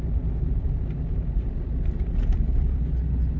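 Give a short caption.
Steady low rumble of a Ford F-250 pickup driving along, heard inside the cab: engine and road noise.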